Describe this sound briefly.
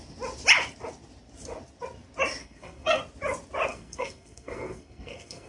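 Three-week-old Havachon puppies yipping and squeaking in about a dozen short calls.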